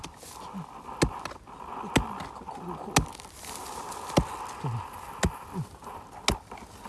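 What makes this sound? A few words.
hoe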